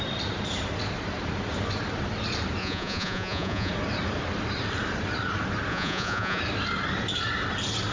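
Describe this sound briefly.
Birds calling around a feeding spot.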